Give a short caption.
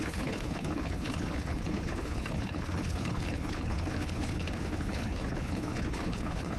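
Steady rain on a window pane: scattered drops ticking on the glass over a low, steady rumble of the downpour.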